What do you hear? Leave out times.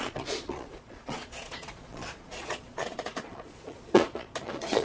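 Hands rummaging among hand tools: irregular rubbing, scraping and clattering.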